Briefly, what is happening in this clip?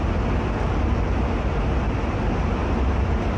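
Steady in-flight cabin noise of an airliner: the constant rush of engines and airflow, even in level throughout.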